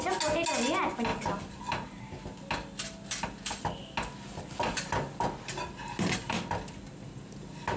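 Metal spoon stirring and scraping fried potatoes in a cooking pan, knocking against the metal in irregular strokes, with a louder knock about six seconds in.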